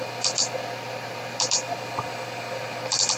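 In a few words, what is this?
computer mouse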